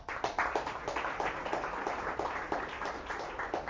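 Audience applauding, breaking out suddenly just after the start and going on at an even level as many overlapping claps.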